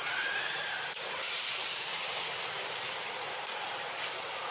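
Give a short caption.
Steady outdoor forest ambience, an even hiss, with a handful of sharp clicks scattered through it.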